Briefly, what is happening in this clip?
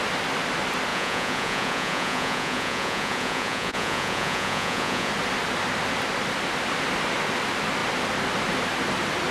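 Heavy tropical downpour: a loud, steady hiss of rain pouring down, unchanging throughout.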